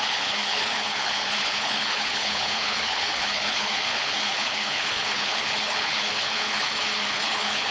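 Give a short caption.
CNC router spindle with a 1/2-inch end mill cutting EPS foam at 80 inches per minute, mixed with the rushing suction of the dust collector drawing the foam chips up through the brush shroud. The noise is loud and steady throughout.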